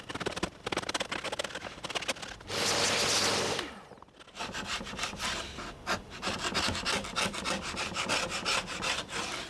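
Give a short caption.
Katz-Moses router plane shaving the bottom of a dado that was cut too shallow: a run of short scraping strokes.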